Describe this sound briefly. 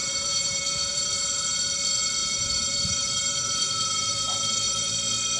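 A car drives over the level crossing.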